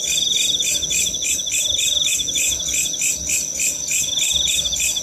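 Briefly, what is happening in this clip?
Night insect chorus of crickets and other chirping insects: a steady high-pitched cricket trill.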